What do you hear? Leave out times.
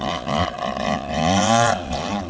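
The GP76 engine and 24x9 Falcon propeller of a 92-inch AJ Aircraft Laser Z200 radio-control aerobatic plane in flight. The drone rises and falls in pitch over and over, swelling louder on several passes as the plane throttles through its manoeuvres.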